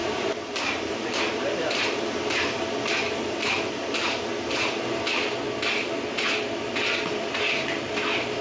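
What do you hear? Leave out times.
Milk boiling and frothing in a large iron kadhai, a steady bubbling rush.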